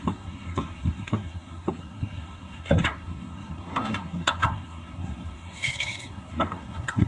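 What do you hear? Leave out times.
Scattered light knocks and scrapes of a steel trowel and a clay edge tile being handled as mortar is worked onto the tile and it is pressed against the edge of a tiled concrete slab.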